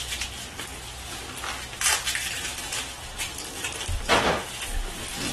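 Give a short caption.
Handling noises from a Lectric XP 3.0 folding e-bike being set up.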